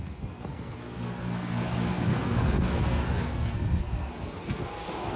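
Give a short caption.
Outdoor air-conditioner condenser units running, including a brand-new Concord unit: a steady low hum with fan noise, its strength changing several times as the microphone moves from unit to unit.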